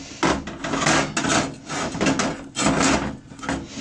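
Metal gas-hob burner cap and ring being turned and pushed onto the burner base, scraping and clunking in a series of irregular knocks and rubs as the unseated parts are worked back into place.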